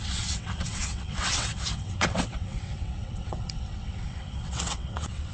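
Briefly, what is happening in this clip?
Wooden spatula spreading butter over stacked flatbreads, in soft scraping strokes.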